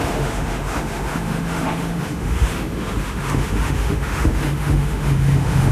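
Whiteboard eraser rubbing across a whiteboard in repeated wiping strokes, over a low steady hum.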